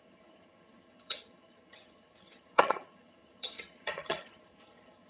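Glass mixing bowls and a spoon clinking on a kitchen table: about five sharp knocks, the loudest just before the middle, with a quick cluster of lighter clinks toward the end as the emptied batter bowl is set down and a spoon goes into the bowl of battered chicken.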